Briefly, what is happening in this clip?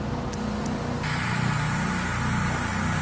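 An engine runs with a steady drone.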